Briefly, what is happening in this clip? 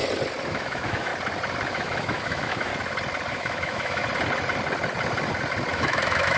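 Diesel engines of a JCB 3DX backhoe loader and an Eicher tractor running steadily at idle.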